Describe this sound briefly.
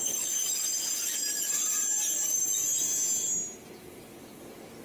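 Izuhakone Railway Sunzu Line electric train slowing into the station, a low rumble falling in pitch as it slows.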